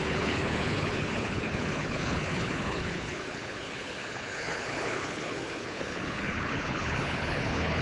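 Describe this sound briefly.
Street traffic: vehicles driving past, with a steady background of engine and tyre noise.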